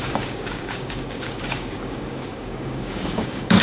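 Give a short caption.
A Siamese cat pawing around a wastebasket and paper balls: scattered crinkly rustling and light clicks.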